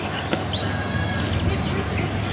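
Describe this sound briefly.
Small birds chirping: short, quick chirps and whistles, many sliding downward, repeated on and off.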